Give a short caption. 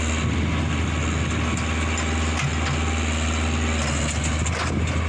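Komatsu PC40 mini excavator's diesel engine running steadily at a constant pitch while the machine works its boom and bucket.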